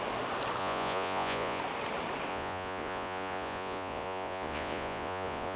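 Shallow river current flowing: a steady, even rush of water with a few faint ticks.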